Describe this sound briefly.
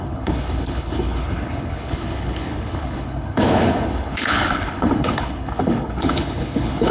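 Plastic trim parts of a BMW i3's charging port being handled and worked loose by hand.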